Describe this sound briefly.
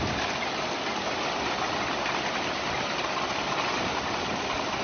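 Christ rollover car-wash gantry running, with water spraying and the rotating brushes swishing over the car.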